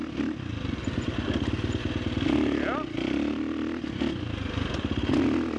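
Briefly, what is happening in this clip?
Husqvarna FX350 dirt bike's 350 cc four-stroke single-cylinder engine running under way, its pitch rising and falling as the throttle is opened and closed. Scattered knocks and clatter come from the bike over rough ground.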